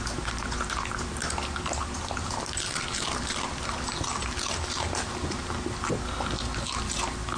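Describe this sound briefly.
Corgi crunching and chewing a dog treat.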